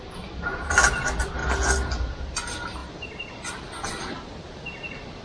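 Light metallic clinks and knocks of camp cooking gear being handled on a wooden bench, bunched in the first half, with a few more single clicks a little later. A bird chirps faintly every second or two.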